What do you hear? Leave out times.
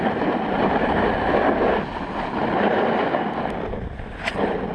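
Snowboard sliding and scraping over hard-packed snow, with wind rushing past the camera.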